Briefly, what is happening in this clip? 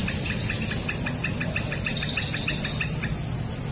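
Insects trilling steadily in a high, continuous drone.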